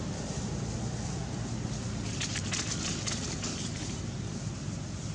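Wind rumbling on the microphone, with a brief crackling of dry leaves from about two seconds in, lasting a second or so, as monkeys handle the leaf litter.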